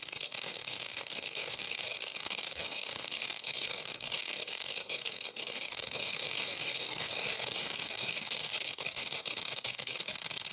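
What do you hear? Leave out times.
Kimbolton Glittering Gemstones firework fountain burning with a steady hiss, with many small crackles from its glittering sparks.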